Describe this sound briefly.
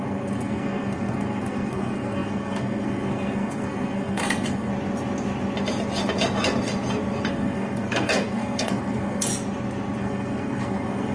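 Cumin seeds frying in hot oil in a stainless steel pan, over a steady low hum.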